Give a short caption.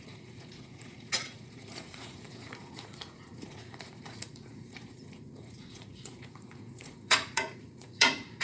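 A spoon clinking against a cast-iron skillet full of thick caldereta sauce while bell pepper strips are stirred in.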